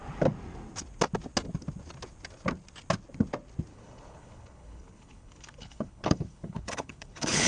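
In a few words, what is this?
cordless drill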